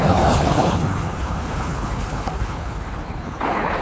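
Outdoor street noise: a steady rumble of road traffic mixed with wind buffeting the microphone, easing off gradually.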